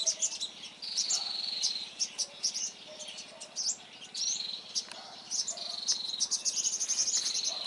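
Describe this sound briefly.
Sunbirds calling: bursts of rapid high-pitched chips and short trills repeat over and over, with some held thin notes between them.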